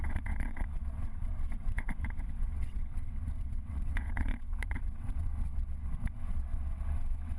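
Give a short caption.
BMW E30 rally car driven hard, heard from inside the cabin: a steady, loud engine drone with road noise, and many sharp clicks and knocks through it.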